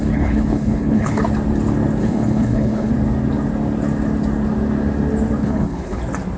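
An engine running steadily with a low hum, cutting out about five and a half seconds in.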